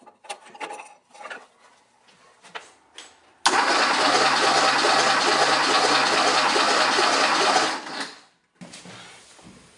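Porsche 911 Turbo 3.3-litre flat-six cranking on its starter motor for about four seconds, with a steady rhythmic chug, during a compression test. The spark plugs are out, so it spins over without firing. It is preceded by light clicks and rattles as the compression gauge hose is fitted.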